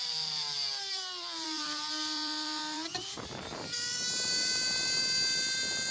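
Power drill with a 1-inch bit boring a hole in a plastic kayak deck: the motor's whine sinks in pitch as the bit bites into the plastic, a harsh grinding rasp comes about three seconds in as it cuts through, and the motor then spins back up to a steady higher whine.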